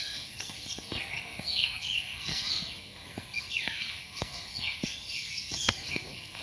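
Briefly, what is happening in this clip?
Several birds chirping and calling over one another, many quick down-slurred notes, with scattered light clicks.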